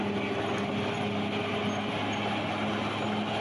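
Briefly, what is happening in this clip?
Caterpillar D6R XL bulldozer's diesel engine running steadily under load as it pushes soil, a continuous drone with a regular pulsing beat.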